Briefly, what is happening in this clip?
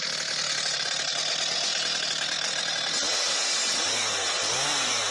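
Chainsaw cutting a notch into a squared wooden roof beam.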